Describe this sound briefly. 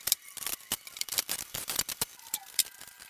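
Hand tools and small metal parts clicking, clinking and knocking as a motorcycle is worked on.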